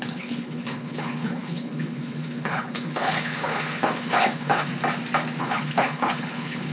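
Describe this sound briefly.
Chopped garlic sizzling in hot oil in a steel wok, with a metal spatula scraping and clicking against the pan as it is stirred.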